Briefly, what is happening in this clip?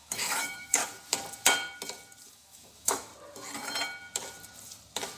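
Steel spoon stirring and scraping thick grated beetroot halwa in a steel kadhai.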